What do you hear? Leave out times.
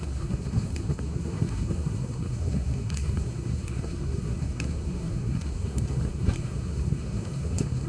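Fire crackling: a steady low rumble with scattered sharp pops.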